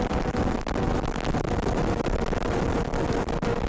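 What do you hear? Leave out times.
Motorcycle engine pulling at highway speed under a heavy rush of wind, its steady drone slowly rising in pitch.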